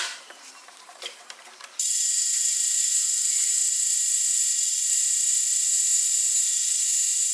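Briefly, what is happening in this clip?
Clinks and scraping of steel parts being handled.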